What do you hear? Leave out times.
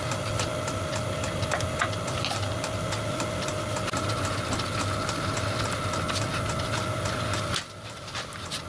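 Steady background hum with scattered light clicks and taps of small steel parts being handled and slid together.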